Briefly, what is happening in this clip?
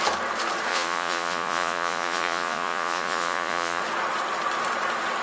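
Plastic courier mailer bag crinkling and rustling in short bursts as it is handled and pulled open, over a steady humming background drone.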